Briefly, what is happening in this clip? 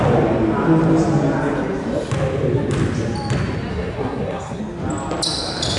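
A basketball being dribbled and bounced on a hardwood gym floor.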